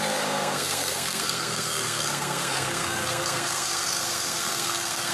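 Turbocharged 125cc single-cylinder go-kart engine running hard, its pitch falling over the first second as revs drop, then turning into a rougher, noisier sound with a faint steady whine in the second half.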